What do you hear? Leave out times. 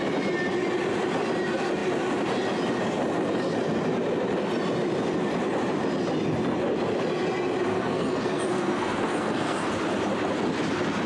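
Freight train's covered grain hoppers and tank cars rolling past close by: steel wheels running on the rails in a loud, steady rumble and clatter, with a steady hum underneath.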